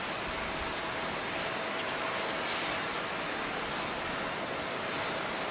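Boeing 737-700 jet engines (CFM56-7B turbofans) running at low, even taxi thrust: a steady rushing hiss with a constant whine through it.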